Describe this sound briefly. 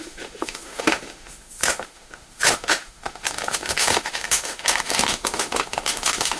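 A doll box being opened by hand.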